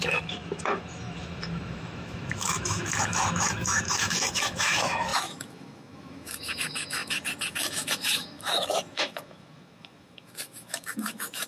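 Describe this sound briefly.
A kitchen knife sawing through a murrel (snakehead) fish, cutting it into steaks on a wooden chopping board. The cutting comes in several bursts of rapid rasping strokes, with a couple of sharp knocks.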